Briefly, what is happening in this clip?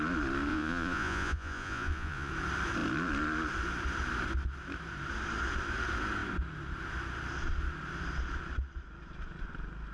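Suzuki motocross bike's engine revving up and dropping off again and again as it is ridden around a dirt track.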